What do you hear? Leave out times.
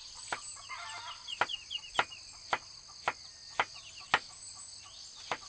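Knife chopping onion and ginger against a wooden stump chopping block.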